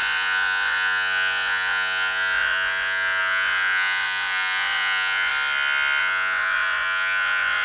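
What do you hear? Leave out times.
Electric hair trimmer buzzing steadily while trimming a beard, its hum shifting slightly in pitch now and then.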